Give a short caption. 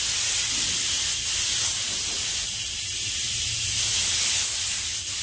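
Neiko 31207A HVLP mini gravity-feed spray gun hissing steadily as it sprays automotive base coat, with a faint low hum underneath.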